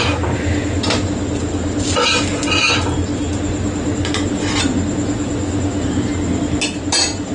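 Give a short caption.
Steel spatula scraping and clicking against a dosa tawa and a plastic plate as toasted bread slices are lifted off and set down.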